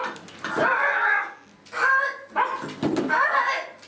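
A person's voice making bark-like calls in several short bursts, with no clear words.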